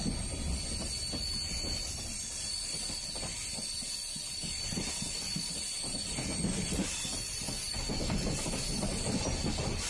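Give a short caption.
Passenger train coaches rolling along the track, a steady rumble with wheel-on-rail knocks.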